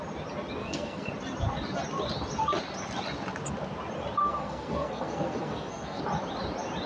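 Scattered bird chirps and calls over a steady low background hiss, with a couple of faint clicks.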